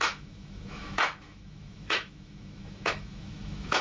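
A person clapping their hands slowly, five sharp single claps about one a second.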